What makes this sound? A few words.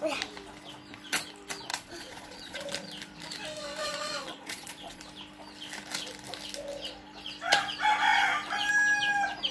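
rooster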